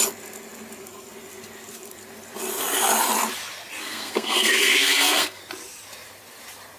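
A fidget spinner flicked with a click and whirring steadily on its bearing, then two bursts of a hand rubbing and brushing close by, the second the louder, near the middle.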